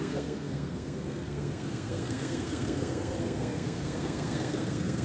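Street traffic of motor scooters riding past: a steady low engine noise with a general city hum.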